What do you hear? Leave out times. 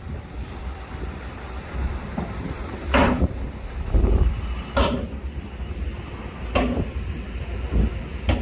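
Diesel engine of heavy earthmoving machinery running under load.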